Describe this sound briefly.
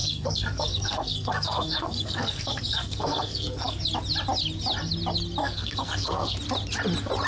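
A brood of chicks peeping continuously in fast, high, falling chirps, with a hen clucking lower among them.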